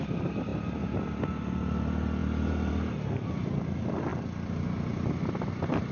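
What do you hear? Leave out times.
Motorcycle engine running steadily while riding at road speed, with wind and road noise.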